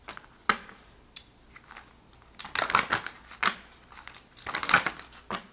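A thick deck of cards being shuffled by hand: a few light clicks, then two spells of rustling, cards sliding against each other, about two and a half and four and a half seconds in.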